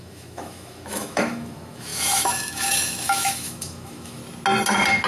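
Dry-roasted whole spices (coriander seeds, dried red chillies, cinnamon sticks) scraping and rattling in a non-stick pan as they are poured out onto a ceramic plate. A few knocks come about a second in, and a sharp, ringing clatter of the pan against the plate near the end is the loudest sound.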